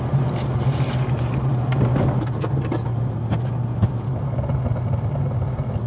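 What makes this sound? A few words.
handling noise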